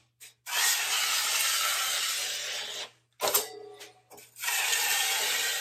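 Steel drywall knife drawing joint compound along Straight Flex corner tape: two long scraping strokes, the first about a second in and the second about four and a half seconds in, with a short clatter between them.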